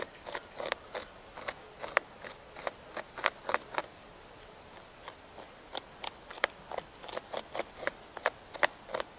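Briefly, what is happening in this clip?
Beaver gnawing into a tree trunk.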